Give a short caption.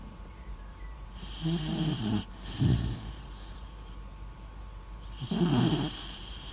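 Weimaraner puppy snoring in its sleep.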